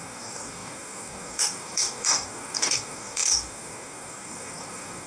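Lever action of a New Original Henry rifle being worked by hand with the receiver's side plate off: a quick run of about six sharp metallic clicks and clacks from the lever and toggle links, between about one and a half and three and a half seconds in.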